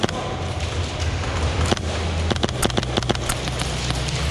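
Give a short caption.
Airsoft gunfire.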